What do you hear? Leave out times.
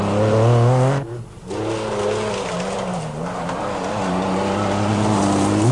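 MG Metro 6R4 rally car's V6 engine running hard through a gravel corner, its revs wavering up and down.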